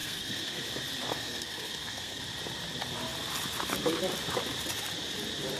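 Steady, high-pitched insect chorus in the forest. In the second half come scattered light crackles, like steps in dry leaves, and a few short vocal sounds.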